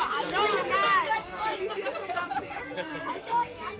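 A group of women talking and exclaiming excitedly over one another, with high rising-and-falling cries in the first second or so, then looser chatter.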